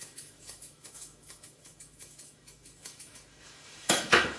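Steel finishing shears snipping quickly and lightly through a puppy's head hair, a rapid run of small crisp snips. A sudden louder noise breaks in near the end.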